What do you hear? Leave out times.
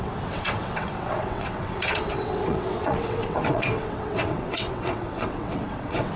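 Irregular metal clinks and knocks, some briefly ringing, as a KIA Ceed's front brake caliper parts are handled and fitted back over the brake disc.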